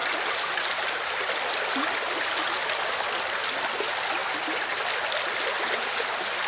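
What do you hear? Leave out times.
Small river running over rocks: a steady rush of flowing water with fine trickling and gurgling detail.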